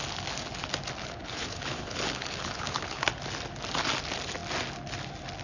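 Clear plastic garment bag crinkling and rustling as it is handled and pulled at with the teeth to open it, with scattered sharper crackles, the loudest just past three seconds in.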